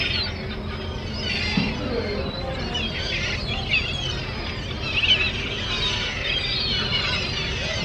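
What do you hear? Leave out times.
A flock of gulls calling continually, many overlapping high cries that rise and fall in pitch, over a steady low rumble.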